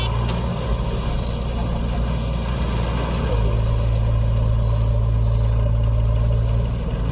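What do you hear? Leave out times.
Heavy diesel engines of a JCB 3DX backhoe loader and a loaded tipper truck running steadily under load as the backhoe's bucket pushes the truck stuck in sand.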